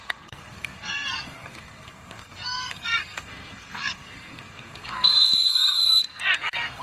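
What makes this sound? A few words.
whistle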